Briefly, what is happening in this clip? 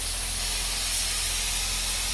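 SRI DeVilbiss gravity-feed spray gun hissing steadily on compressed air at about 28 psi (2 bar) while spraying water-based base coat.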